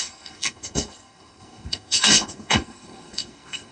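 Light clicks and knocks of die-cast toy cars being set into a plastic track's starting gate, with one louder clatter a little over two seconds in.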